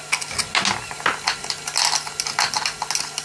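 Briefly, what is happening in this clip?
Irregular clicking and clattering of a stack of plastic bottle caps on a wooden board, a homemade food puzzle toy, as a kitten paws at it to get at the kibble. The clicks come in busy runs with a couple of short lulls.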